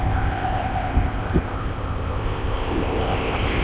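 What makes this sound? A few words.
motor vehicle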